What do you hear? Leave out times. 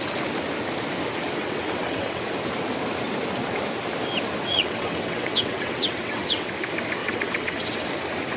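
Shallow rocky river rushing steadily over stones, with short high chirps and clicks scattered through it and a few brief splashes.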